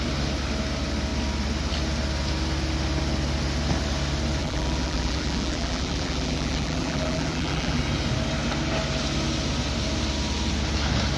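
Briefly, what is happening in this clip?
Diesel engine of a SANY hydraulic excavator running steadily as it digs along the ditch.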